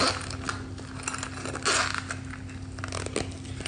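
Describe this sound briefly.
Zipper on a small coin purse being pulled open, in two short zipping strokes, with lighter clicks and rustles of handling between.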